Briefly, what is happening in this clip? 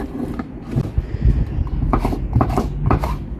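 Chef's knife slicing a yellow bell pepper on a wooden cutting board.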